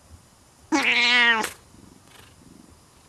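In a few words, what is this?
cat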